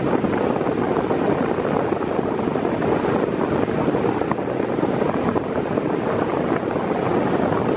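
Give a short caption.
Mondial Maxi Power 40 cm 140 W floor fan running at top speed: a steady, even rush of air.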